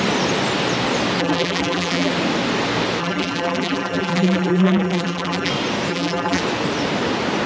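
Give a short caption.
Steady rushing noise of sea surf breaking on a beach.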